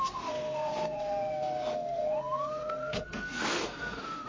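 Police siren on a slow wail, its pitch falling, rising again and starting to fall once more. A second steady tone is held for about three seconds partway through, and short bursts of hiss are heard a few times.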